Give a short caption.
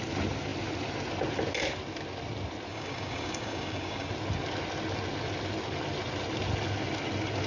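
A stainless pan of peanuts in their shells boiling on the stove, a steady bubbling hiss. Scattered knocks and clicks come as a wooden spatula stirs the shells against the pan.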